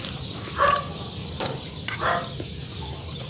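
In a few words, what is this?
animal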